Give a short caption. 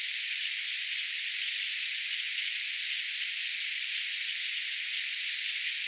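A steady, even high hiss with a few faint ticks; no bird calls.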